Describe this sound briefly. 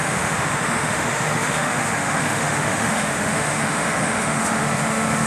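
Heavy diesel engines of a B10M crawler bulldozer and a heavy truck running steadily, loud and continuous, with slight shifts in engine pitch.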